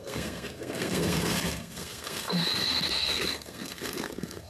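Plastic bag or packaging crinkling and rustling as it is handled, in two spells. A thin high whistle-like tone sounds for about a second midway.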